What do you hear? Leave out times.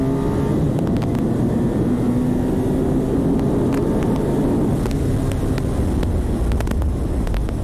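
BMW F800ST parallel-twin engine under hard acceleration, its pitch rising in several pulls through the gears, with wind rushing over the microphone that takes over as speed builds.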